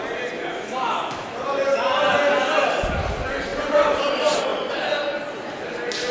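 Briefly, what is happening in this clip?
Murmur of spectators talking in a gymnasium.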